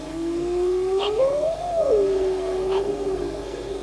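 A long animal call that rises slowly in pitch, peaks about two seconds in, falls back and holds before fading out. A few faint short clicks sound during it.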